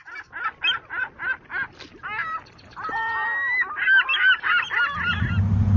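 Birds calling: a quick run of short repeated calls, about four a second, then a busier stretch of overlapping calls. A low steady hum comes in near the end.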